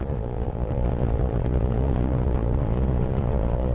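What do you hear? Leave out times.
Outboard-powered high-performance speedboats running flat out, heard from a boat running alongside.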